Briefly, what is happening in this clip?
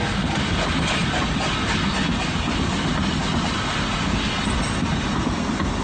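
Narrow-gauge steam locomotive Lyn hissing steam as it pulls away with its train.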